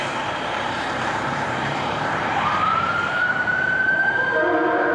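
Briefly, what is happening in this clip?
Fire engine's siren wailing up and down as it pulls away.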